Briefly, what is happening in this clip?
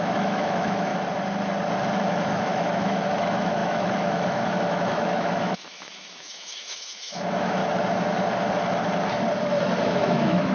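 Milling machine running a 4 mm four-flute carbide end mill, cutting a slot in steel: a steady spindle hum with cutting noise.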